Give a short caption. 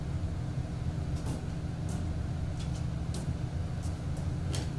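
Steady low rumble of room tone on a stage.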